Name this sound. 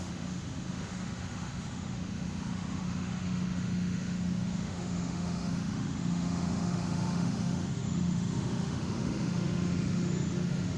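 engine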